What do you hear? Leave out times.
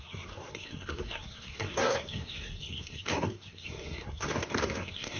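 Free-range chickens clucking.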